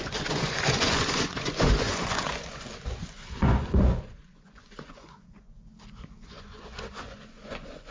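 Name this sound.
wrapping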